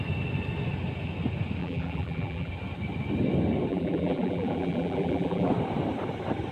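Small motorcycle running along at road speed: engine and exhaust under a steady rush of wind and road rumble. The rumble gets rougher and louder about three and a half seconds in.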